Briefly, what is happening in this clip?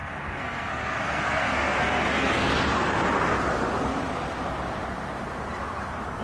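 Double-headed BB18¼ class steam locomotives getting under way.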